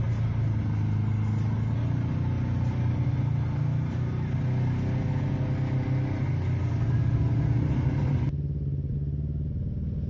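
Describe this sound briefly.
Side-by-side UTV engine running steadily at low speed while driving through flooded, muddy trail.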